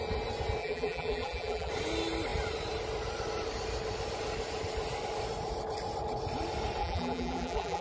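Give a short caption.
Electric motors and gearboxes of a Huina RC excavator and RC dump truck running: a steady two-note whine throughout.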